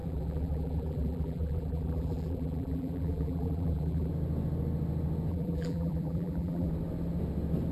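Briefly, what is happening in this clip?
Diesel railcar running, heard from inside the passenger cabin: a low, steady engine drone with the rumble of the moving train.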